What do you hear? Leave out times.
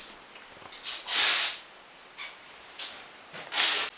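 Handling noises as a plastic bidet seat is worked on.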